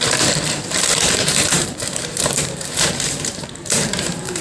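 Plastic courier mailer crinkling in short bursts, about one a second, as it is cut open with scissors.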